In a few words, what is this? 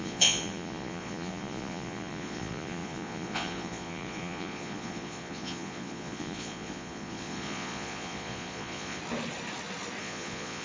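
deep frying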